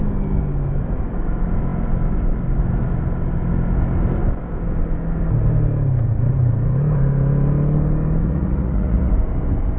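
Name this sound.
motorcycle engine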